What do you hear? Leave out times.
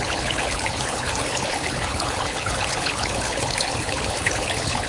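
Shallow stream running over pebbles and small snags of twigs and leaves: a steady trickling rush of water.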